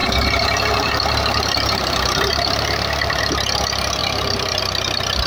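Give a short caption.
Massey Ferguson 240 tractor's three-cylinder diesel engine running steadily under load as the tractor pushes soil with its front blade.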